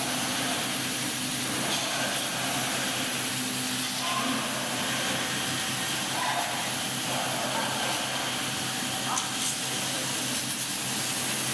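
JQ1630 fabric laser cutting machine running: a steady hiss of moving air with a low hum underneath, and short rising-and-falling whines several times as the cutting head traces curves.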